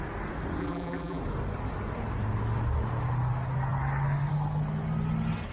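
Car engine running over road noise, its pitch climbing steadily as the car accelerates, then easing off suddenly near the end.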